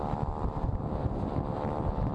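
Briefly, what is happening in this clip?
Honda Z50R pit bike's small single-cylinder four-stroke engine held at high revs, its pitch dipping and rising a few times.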